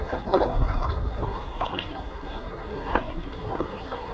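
Small waves lapping and splashing at the shoreline, with a low wind rumble on the microphone and scattered light clicks.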